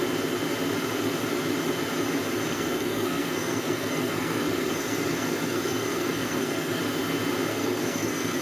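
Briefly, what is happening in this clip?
AEG electric stand mixer running steadily at constant speed, its motor and beater working a mixture in the steel bowl.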